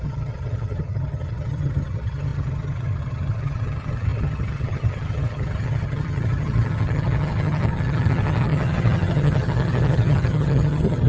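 Hino Ranger dump truck's J08C straight-six diesel engine idling steadily. It grows louder through the middle and drops back near the end.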